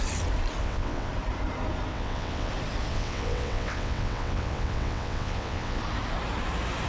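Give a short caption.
Road traffic on a wet street: cars passing with a steady hiss of tyres on wet asphalt.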